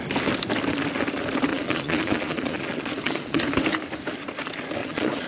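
Mountain bike rattling and clattering over rough rocky trail at speed: many sharp knocks and clicks from tyres, chain and frame over rock, above a steady hum.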